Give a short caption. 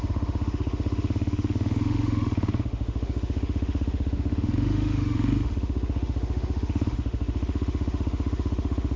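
Motorcycle engine running steadily while cruising.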